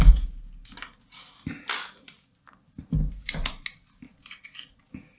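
Handling noise close to the microphone: a heavy low thump with clicks at the start, then scattered clicks, knocks and rustles, including a longer scrape about one and a half seconds in, becoming sparser toward the end.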